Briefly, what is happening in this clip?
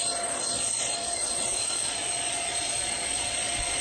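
A KEROMEE handheld dust mite vacuum running with a steady whine.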